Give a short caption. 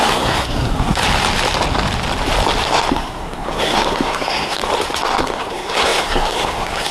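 Footsteps crunching and rustling through dry fallen leaves and twigs on a forest floor, an irregular run of crackling steps.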